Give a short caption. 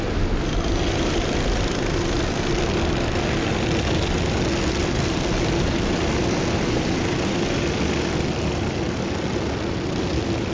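A pack of Honda cadet racing karts running on track, their small four-stroke engines droning together.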